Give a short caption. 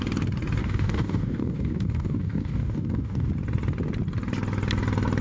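Boat engine running steadily as a low drone over a rushing hiss of wind and water.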